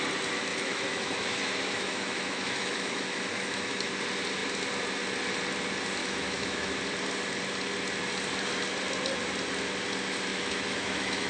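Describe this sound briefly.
Steady mechanical drone of running machinery, a constant hum with a few held tones over an even noise.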